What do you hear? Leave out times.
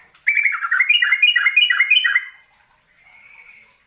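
Yellow-vented bulbul (trucukan) singing.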